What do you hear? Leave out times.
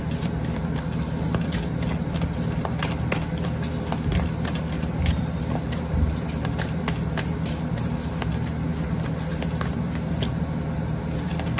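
A deck of tarot cards being shuffled by hand: irregular soft clicks and slaps of card on card throughout, over a steady low background hum.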